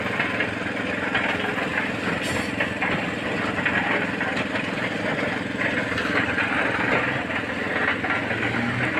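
An engine running steadily, with occasional scrapes and knocks of a shovel working in wet mud and water.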